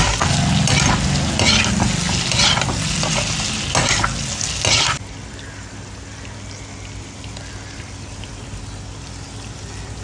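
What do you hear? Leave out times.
A metal spatula stirs and scrapes brinjal pieces through onion-tomato masala in a frying pan, with sharp scrapes and knocks against the pan over a light sizzle.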